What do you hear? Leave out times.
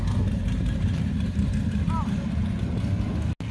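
Low steady rumble of a car driving, heard from inside the cabin.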